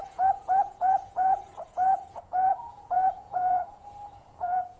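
Zebra dove (Bangkok perkutut) singing: a run of short coos, about three a second, spacing out in the second half, with a last note about four and a half seconds in.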